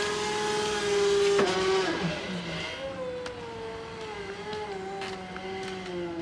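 Forklift motor whining: it rises in pitch and holds steady, cuts off about two seconds in, then whines again with a slowly falling pitch.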